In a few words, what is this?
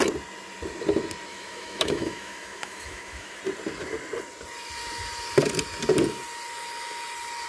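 handling noise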